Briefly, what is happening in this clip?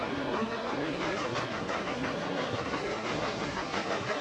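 Steam-hauled passenger train running, heard from a carriage window: a steady clatter of wheels over rail joints and rattling carriages, with a hiss of steam from the train's locomotive, ex-South Australian Railways 4-8-4 No. 520.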